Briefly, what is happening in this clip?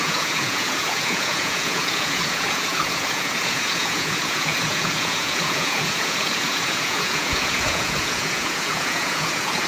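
Shallow stream running steadily over rock.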